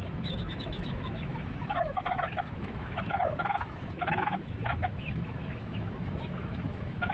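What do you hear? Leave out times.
Poultry calling repeatedly in the background in short calls.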